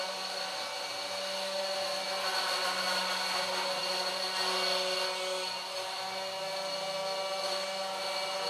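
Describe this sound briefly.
Homemade CNC router's spindle motor running with a steady whine while its engraving bit cuts an outline into fibreboard.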